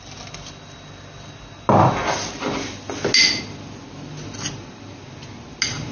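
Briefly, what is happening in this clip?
Sharp knocks and clinks of espresso-making gear: a metal portafilter and tamper being handled, set down and tapped on a wooden board. The knocks come in short groups.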